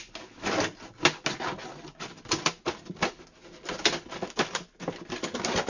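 Scissors cutting through a plastic gallon milk jug: a run of sharp, irregular snips, a few a second.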